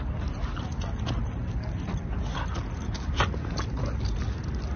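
Two dogs play-fighting on grass: scuffling and paw steps in dry leaves, with a few short dog noises and scattered light clicks, over a steady low rumble.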